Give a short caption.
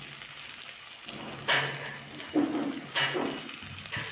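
Spiced masala sizzling in hot oil in a wok as boiled potato pieces are crumbled in by hand.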